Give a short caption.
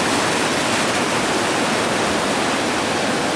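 Ocean surf breaking and washing in.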